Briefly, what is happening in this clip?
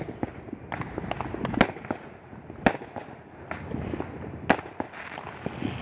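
Fireworks going off overhead: a steady stream of sharp bangs and pops.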